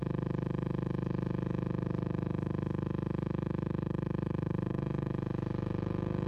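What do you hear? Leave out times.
A steady, unchanging engine drone on an old newsreel soundtrack, holding one even pitch.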